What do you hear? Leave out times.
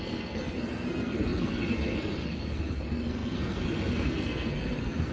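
Electric locomotive hauling FlixTrain passenger coaches along the platform track.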